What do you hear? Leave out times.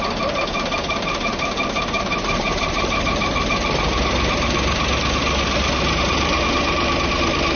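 ShaktiFarm paddy thresher running at full working speed, driven by a Sonalika DI 42 RX tractor's diesel engine: a loud, steady mechanical din with a constant high whine.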